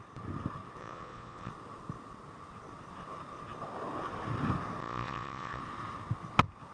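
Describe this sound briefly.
Wind buffeting the microphone over surf washing across sea rocks, with irregular knocks and thumps from handling.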